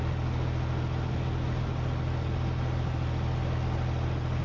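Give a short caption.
UTB Universal U445 DT 4x4 tractor's four-cylinder diesel engine running steadily under load while rotary tilling, heard from inside the cab.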